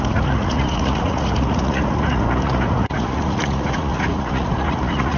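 A flock of ducks, mostly mallards, quacking in many short, scattered calls over a steady low background hum.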